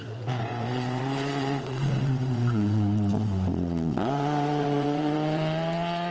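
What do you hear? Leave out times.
Fiat Cinquecento Sporting rally car's 1.2-litre 16-valve four-cylinder engine running hard.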